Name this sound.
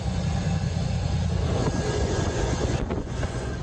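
truck engine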